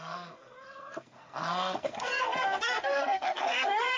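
A rooster being grabbed by hand squawks and cackles, with the flock clucking around it; the calls come fast and loud from about one and a half seconds in. The caught rooster's cackle is the kind a hen gives after laying an egg.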